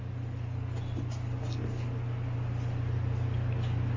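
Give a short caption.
Steady low hum of an eatery's room.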